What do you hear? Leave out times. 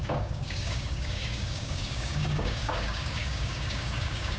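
A stockpot of water at a boil on the stove: a steady low rumble with a watery hiss.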